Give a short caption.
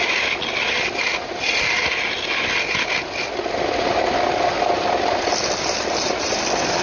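Wood lathe running while a hand chisel cuts into the spinning wooden workpiece, a continuous scraping of shavings over the lathe's motor hum.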